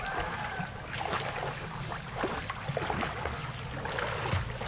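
River water splashing and lapping around swimmers, with many small scattered splashes.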